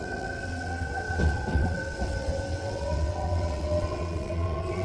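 Hankyu Kyoto Line electric train accelerating, heard from inside the car: the traction motors' whine rises slowly in pitch over a low running rumble, with a steady high tone alongside.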